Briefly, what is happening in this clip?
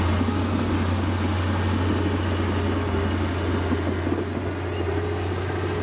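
Heavy diesel engine of earthmoving machinery running steadily with a deep, even drone.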